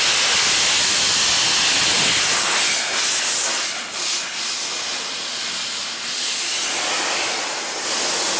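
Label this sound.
steam locomotive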